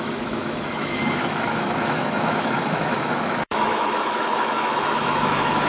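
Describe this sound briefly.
Metal-turning lathe running steadily, a constant mechanical hum with a held gear whine.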